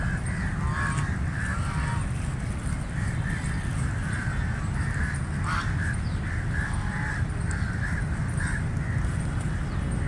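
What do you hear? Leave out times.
A flock of white domestic ducks quacking.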